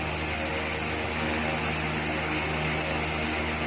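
Steady room background noise: a low hum under an even hiss, with no distinct events.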